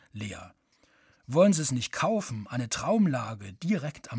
arendsee - ex-fdgb-heim
Produktion: Deutschlandradio Kultur/Norddeutscher Rundfunk 2009